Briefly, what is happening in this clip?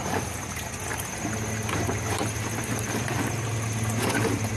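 Light plastic and metal clicks and knocks from a BMW E36 radiator being worked loose from its mounts in the engine bay.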